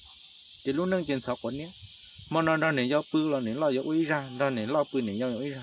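A man talking in a low voice, with pauses, over a steady high-pitched chorus of insects.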